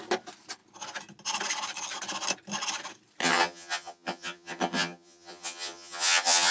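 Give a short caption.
Cordless angle grinder scraping into an autoclaved aerated concrete block in short, rough stop-start passes.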